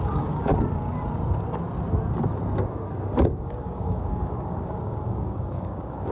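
A Toyota Hilux Vigo's door slammed shut about three seconds in, with a few lighter clicks around it. A steady low engine-like hum runs underneath.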